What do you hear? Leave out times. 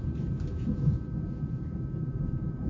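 Interior rumble of an ÖBB Cityjet double-deck passenger train running at speed on the rails, heard inside the passenger compartment.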